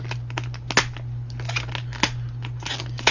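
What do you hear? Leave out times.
Thin clear plastic bag crinkling and crackling as it is handled and pulled open by hand, with many sharp irregular crackles. A steady low hum runs underneath.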